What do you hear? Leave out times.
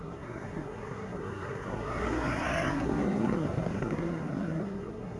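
Road traffic noise.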